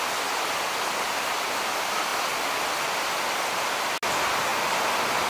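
Steady heavy rain falling, a dense even hiss, which cuts out for an instant about four seconds in.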